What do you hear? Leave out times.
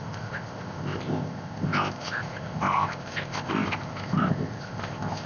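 A grown dog and a 14-week-old puppy play-fighting.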